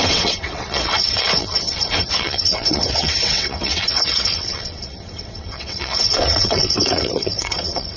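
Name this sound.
bird chick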